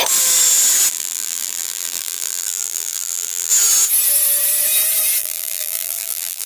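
Angle grinder with an abrasive cut-off disc cutting through square steel tube: a steady high-pitched whine over a grinding hiss. The tone shifts about four seconds in, and the sound gets quieter near the end.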